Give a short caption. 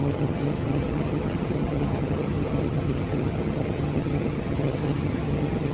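Airbus A330-200F freighter's twin jet engines at takeoff power: a steady loud rumble.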